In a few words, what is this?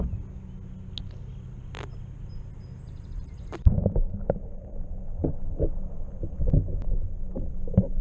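underwater water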